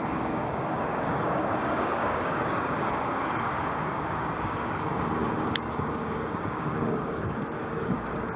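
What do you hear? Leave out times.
Steady outdoor roar of airport and road noise, with no single engine standing out.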